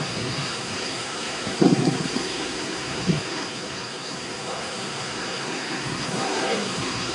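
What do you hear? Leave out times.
Dodecacopter's twelve electric motors and propellers running steadily in flight, with a thin high whine and pitch shifting up and down as the throttle changes.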